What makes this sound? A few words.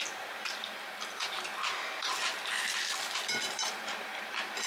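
tableware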